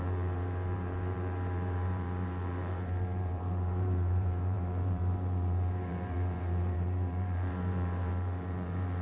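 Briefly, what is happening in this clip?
Hangkai 3.5 hp outboard motor running at a steady speed with the boat under way: an even, unbroken drone with a strong low hum.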